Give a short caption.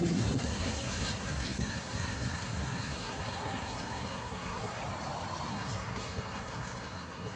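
A tram approaching and passing close by.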